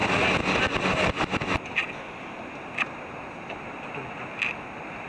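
Motorboat under way on open sea: wind buffets the microphone hard for the first couple of seconds, then a steadier rush of motor and water follows, with a few brief ticks.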